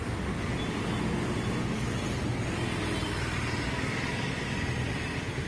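Steady street traffic noise from passing vehicles, a continuous rumble with no single event standing out.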